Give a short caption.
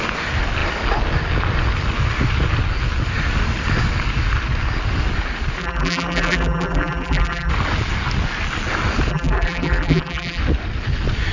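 Wind buffeting the microphone of a camera on a moving mountain bike, a steady rumble with a few brief knocks.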